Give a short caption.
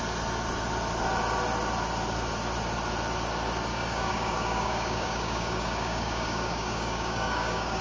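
A steady, unchanging engine-like hum with a low rumble and a constant tone.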